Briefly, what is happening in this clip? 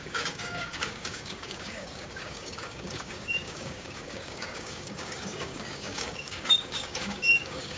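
Manure spreader running.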